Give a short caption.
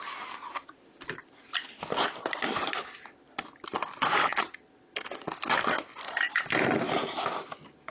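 Plastic wrap and cardboard packaging of a sealed trading-card box being crinkled and torn open by hand, in irregular bursts of ripping and rustling.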